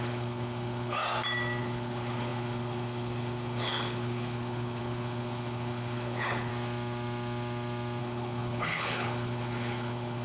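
A man's sharp exhalations, one with each pull of a bent-over dumbbell row, five times about two and a half seconds apart, over a steady electrical hum.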